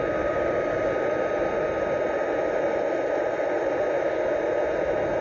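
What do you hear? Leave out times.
Steady, even background hiss with a faint constant high whine; nothing starts or stops.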